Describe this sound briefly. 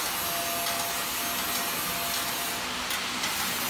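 Steady machine hum and hiss of a factory workshop.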